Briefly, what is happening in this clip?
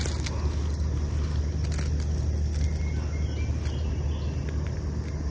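Steady insect chorus shrilling in a high band, over a low steady rumble.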